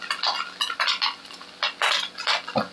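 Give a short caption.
A wooden spoon scraping and tapping in a nonstick wok as fried rice is stirred and turned, giving light, irregular scrapes and knocks.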